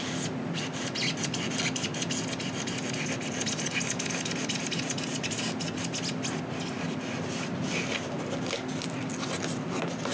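Hobby knife blade cutting and scraping through the balsa sheeting and foam core of a model airplane wing, a quick run of short scratchy strokes.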